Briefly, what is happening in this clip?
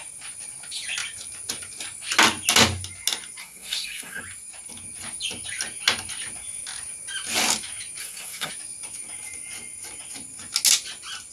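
Clicks, knocks and light rattles of a satellite receiver's metal case and circuit boards being handled and taken apart by hand.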